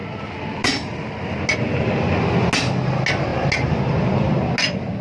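Hammer blows on a steel punch held with tongs against a steel workpiece on a wooden block. There are about seven sharp, ringing metallic strikes at an uneven pace, some heavy and some lighter.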